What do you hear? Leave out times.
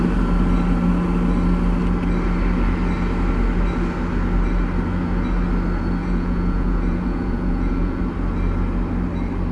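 Diesel-hauled passenger train passing through a station, its engine running throughout.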